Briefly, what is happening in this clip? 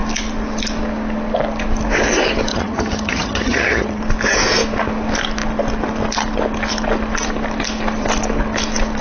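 Close-miked eating: a person biting and chewing food with many short, sharp mouth clicks and smacks, and a steady low hum underneath.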